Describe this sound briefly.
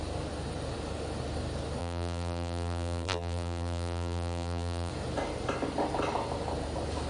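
Drilling rig machinery running with a steady low drone.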